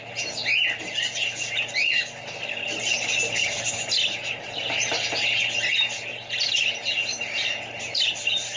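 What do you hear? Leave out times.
Budgerigars chirping and chattering continuously, many short calls overlapping.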